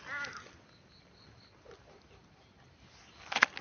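Dry leaf litter crackling sharply as a gloved hand digs a mushroom out of the forest floor, the loudest part near the end. Just before that there is a short wavering call at the very start and four faint high bird chirps about a second in.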